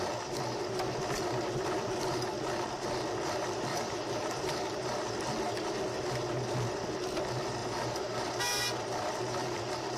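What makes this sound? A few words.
car horn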